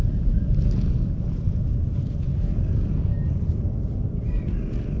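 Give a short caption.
Low, steady rumble of wind buffeting the microphone.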